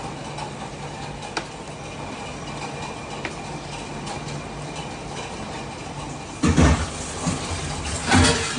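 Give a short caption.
A steel ladle stirring and lifting cooked biryani rice in a large stainless steel pot, with a few faint clicks over a steady low hum.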